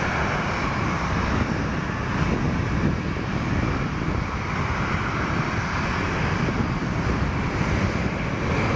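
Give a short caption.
Jet engines of a Boeing 737 running at taxi power.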